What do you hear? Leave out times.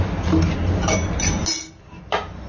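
Plate and kitchen utensils being handled on a counter: a series of knocks and clinks.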